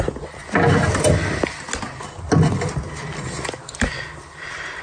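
Several scattered clicks and light knocks of small boiler parts being handled: the plastic flow sensor and its brass push-fit fitting, just removed from the hydraulic block.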